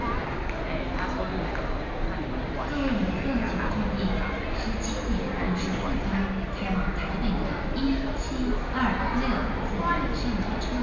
ChiayiStation, THSR - In the station lobby
In the station lobby, Binaural recordings, Zoom H4n+ Soundman OKM II